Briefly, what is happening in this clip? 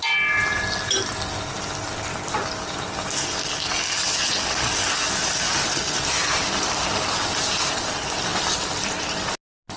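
Chilli spice paste (rempah) frying and bubbling in a wok with a steady sizzle while it is stirred.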